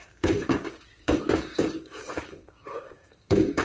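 A football being juggled on the feet and knees: several irregularly spaced thumps of the ball off the player's body, with his steps on gravelly dirt.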